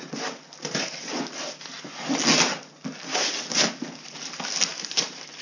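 Packing paper being pulled out of a cardboard box and crumpled, in irregular rustling bursts, the loudest about two and a half seconds in.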